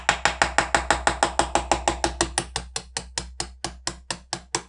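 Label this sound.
hammer and punch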